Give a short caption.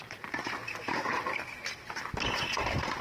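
Tennis rally on a hard court: sharp pops of racket strings striking the ball and the ball bouncing on the court, coming at irregular intervals.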